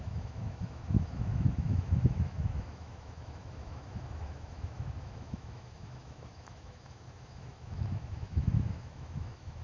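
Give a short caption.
Crickets chirping in a steady, high, pulsing trill, with low gusts of wind buffeting the microphone a few times.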